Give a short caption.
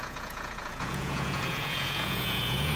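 A truck engine running.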